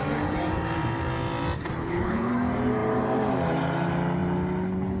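Racing cars accelerating hard down a runway, their engines climbing in pitch, dropping once at a gear change about three seconds in, then climbing again.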